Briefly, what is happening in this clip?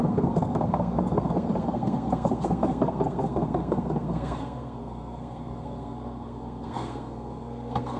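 Excavator's diesel engine running hard under load as it pushes a loaded dump truck.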